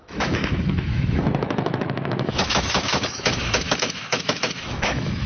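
Rapid automatic weapons fire in long, dense bursts, starting about a third of half a second in.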